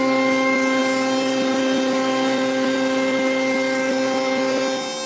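A CNC router spindle with a profile cutter milling the edge of a solid-wood workpiece: a steady whine with cutting noise, shifting slightly near the end.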